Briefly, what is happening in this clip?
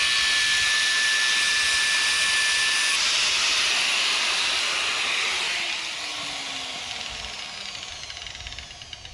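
Porter-Cable angle grinder running and grinding metal on the mower's blade adapter: a steady, harsh hiss.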